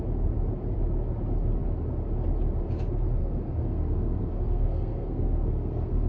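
Steady low hum of a car's interior, with a single faint click about two and a half seconds in.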